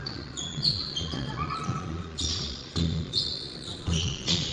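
Basketball game in a large gym: sneakers squeaking on the hardwood court and a basketball bouncing as players run the floor, with sharp thuds about three and four seconds in and voices in the background.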